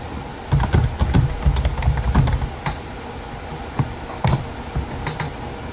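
Typing on a computer keyboard: a quick run of keystrokes for about two seconds, then a single louder keystroke a little past the middle.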